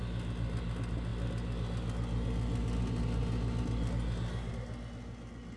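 Ameristar gas package unit running in heat mode: the inducer motor hums steadily under the low rumble of the lit gas burners. The sound swells a little midway and eases near the end.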